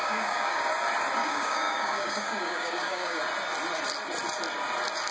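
Indistinct, low-level background speech over a steady hiss, with no clear words.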